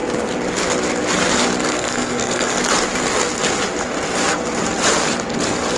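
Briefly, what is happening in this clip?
Clear plastic polybag crinkling and crackling as hands pull it open, with a few sharper snaps of the plastic.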